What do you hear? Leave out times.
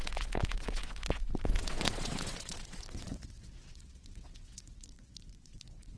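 A sponge being rubbed and squeezed right against a microphone, giving dense close-up crackling and squishing.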